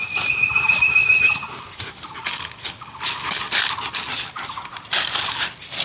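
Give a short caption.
A large shepherd-type dog panting, a quick run of about six short breaths. Before it come rustling and brushing noises and a short high trill.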